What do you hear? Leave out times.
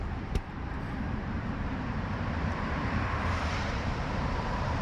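Steady vehicle noise: a low engine hum under a wide rushing hiss.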